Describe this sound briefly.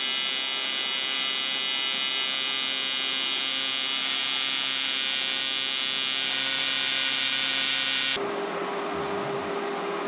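AC TIG welding arc on an aluminium intercooler end tank.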